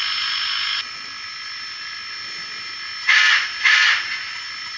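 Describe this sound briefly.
Tsunami TSU-2200 sound decoder in an HO scale brass Santa Fe 3460-class 4-6-4 steam locomotive model, playing its steam sounds through the model's small speaker.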